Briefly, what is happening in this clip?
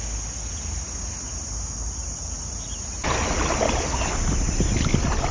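Wind on the microphone and small waves lapping at a sandy shore, with a steady high hiss.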